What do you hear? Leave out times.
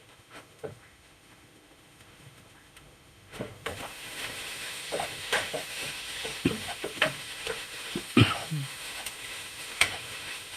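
Sardine sisig mixture frying in a nonstick pan, with a steady sizzle and a metal spatula scraping and stirring against the pan.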